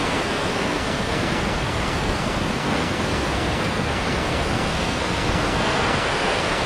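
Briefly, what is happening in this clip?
Kern River flowing, a steady, even rush of moving water with no breaks.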